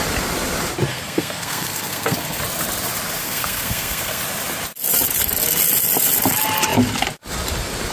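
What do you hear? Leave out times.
Domestic ducks quacking, several short calls over a steady background hiss.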